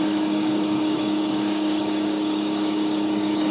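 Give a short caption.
Small electric pressure washer running, its motor and pump giving a steady hum under the hiss of the water jet.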